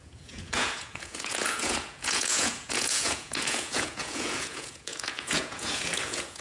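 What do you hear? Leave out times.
Hands squishing, stretching and poking thick white slime mixed with small coloured beads, making a string of sharp crackling clicks and squelches.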